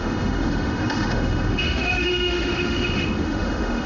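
Shrimp pakoras sizzling steadily as they deep-fry in a wok of hot oil, over street noise. A sharp click comes about a second in, and shortly after a vehicle horn sounds for about a second and a half.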